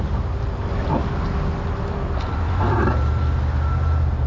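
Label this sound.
truck engine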